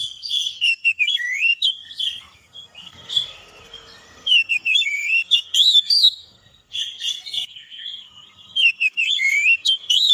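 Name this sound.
magpie-robin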